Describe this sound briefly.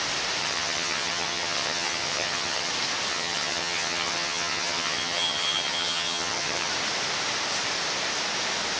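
Heavy rain pouring down on a street and its puddles, a dense steady hiss.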